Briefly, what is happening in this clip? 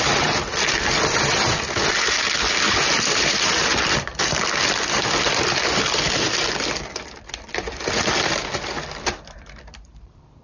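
White honeycomb kraft packing paper crinkling and rustling as it is pulled out of a cardboard box and unwrapped by hand.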